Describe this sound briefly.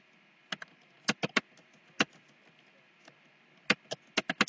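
Computer keyboard keys clicking as a sentence is typed, in quick irregular runs broken by short pauses.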